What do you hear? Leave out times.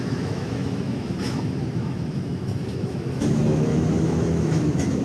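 Steel cleaver chopping boiled pork offal on a thick wooden chopping block.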